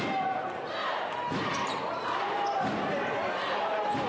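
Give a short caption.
Basketball being dribbled on a hardwood gym floor.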